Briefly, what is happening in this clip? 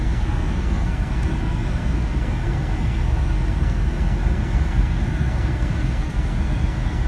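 Car being driven, heard from inside the cabin: steady engine and road noise, a constant low rumble.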